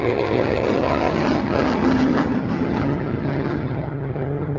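An aircraft flying past overhead, its engine noise swelling to its loudest a little after two seconds in and then easing off.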